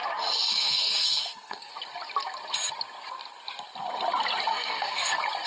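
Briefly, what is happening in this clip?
Scuba diver breathing through a regulator underwater.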